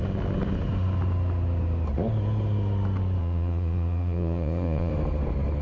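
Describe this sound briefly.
Triumph Street Triple RS's 765 cc inline-three engine running at low revs as the bike rolls slowly, its note rising and falling with the throttle.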